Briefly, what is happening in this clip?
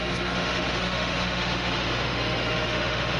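Claas Avero 240 combine harvester's Perkins 205 hp diesel engine running steadily with a constant low hum.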